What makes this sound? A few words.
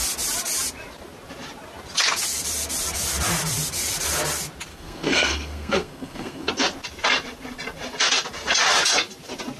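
wooden dowels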